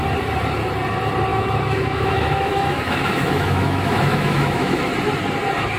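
Running sound aboard a KiHa 11 diesel railcar: the Cummins diesel engine's steady hum over wheel and rail noise as the car travels along, the engine note shifting slightly about halfway through.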